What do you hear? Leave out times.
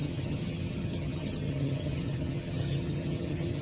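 Vehicle engine and road noise heard from inside the cab while driving at steady speed, a continuous low drone.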